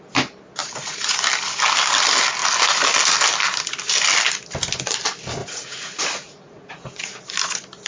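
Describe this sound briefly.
Trading-card pack wrappers being torn open and crinkled, in three long spells of crackling, with scattered sharp clicks in the quieter gaps between.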